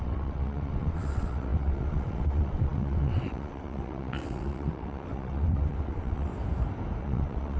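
Amtrak Capitol Corridor passenger train, cab car leading, approaching slowly over curved station trackwork: a steady low rumble of wheels and running gear, with a few brief higher-pitched sounds over it.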